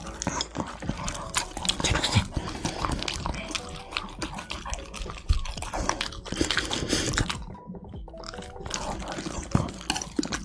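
Close-miked wet eating sounds: a Shiba Inu chewing and licking food off a wooden board, a dense run of irregular small clicks and smacks, with sticky sounds of sea grapes being handled and dipped in sauce with chopsticks.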